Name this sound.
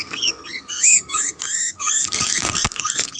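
footsteps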